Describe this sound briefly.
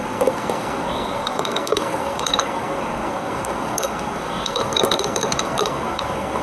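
Dog licking out the inside of a glass jar, its tongue and teeth clicking and tapping against the glass in quick clusters, some taps with a short glassy ring.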